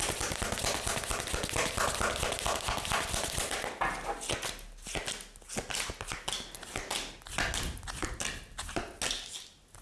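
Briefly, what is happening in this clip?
Tarot cards being shuffled by hand.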